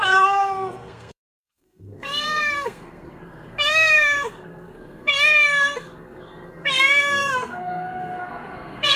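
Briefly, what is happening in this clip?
A domestic cat meowing over and over.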